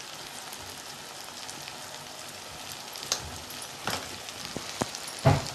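Onion-tomato masala frying in hot oil in a kadhai, a steady sizzle. In the second half come a few sharp clicks and crackles, with a louder thump about five seconds in.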